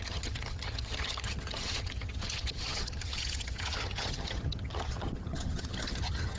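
Thin plastic bags crinkling and rustling in irregular crackles as graded comic books in hard plastic slabs are pulled out of them and lifted from a cardboard shipping box.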